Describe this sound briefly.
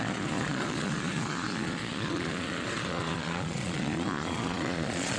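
Several motocross bikes' engines revving and running at high speed as the riders climb a dirt slope and jump a crest, their pitches rising and falling over one another.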